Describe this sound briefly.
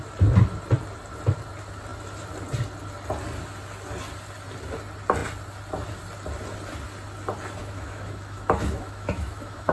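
Wooden spoon stirring rice in a non-stick frying pan, with irregular knocks and scrapes against the pan over a faint sizzle of the rice cooking in a little added water.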